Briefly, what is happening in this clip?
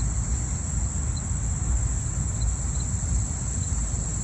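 Steady high-pitched drone of an outdoor insect chorus over a low rumble.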